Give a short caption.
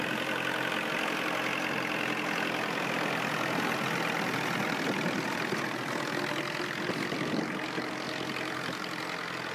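Vintage tractor engines running at low, steady speed as several old tractors pass one after another. The first is a John Deere two-cylinder.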